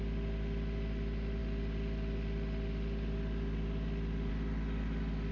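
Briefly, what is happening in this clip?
Compact loader tractor's diesel engine running steadily at raised throttle, its pitch holding level throughout.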